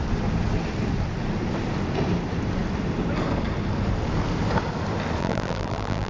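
Wind buffeting the microphone over the wash of waves and surf, with the low steady hum of a powerboat's engines running through the inlet.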